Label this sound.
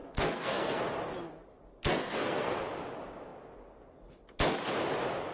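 rifle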